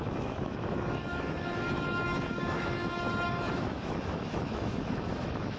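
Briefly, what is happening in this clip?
Express train running at speed, heard through an open coach window: a steady rush of wheels on the rails and wind. The locomotive's horn sounds three long blasts.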